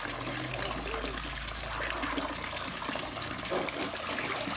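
Water splashing and sloshing in a filled inflatable paddling pool as children move about in it, with a garden hose spraying a steady stream of water into the pool.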